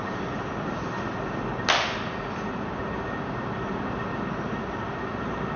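Steady rushing noise, with one sudden, sharp swish about one and a half seconds in that falls away quickly.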